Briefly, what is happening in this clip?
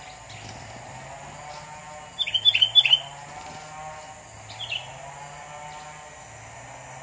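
Sooty-headed bulbuls calling.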